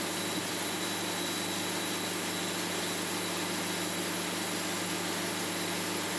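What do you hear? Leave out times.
Portable sawmill running steadily: an engine's even hum under a dense high hiss, with no breaks.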